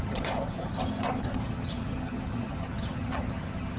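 A few scattered metallic clicks from a socket wrench and extension working a spark plug loose from a small-engine cylinder head, over a faint steady hum.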